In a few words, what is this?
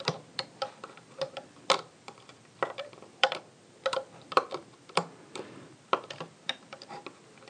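loom hook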